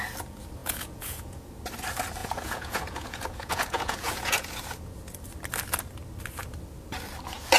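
Cardboard trading-card mega box being opened and emptied by hand: faint scattered rustling, scraping and clicking of its flaps and the packs inside, with one louder rustle about seven seconds in.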